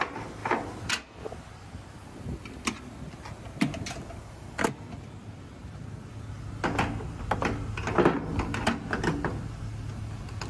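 A series of sharp metallic clicks and clanks from handling the pump and diesel nozzle at a semi truck's fuel tank as a second diesel pump is started. A low steady hum comes in about halfway through, under a dense cluster of clatter near the end.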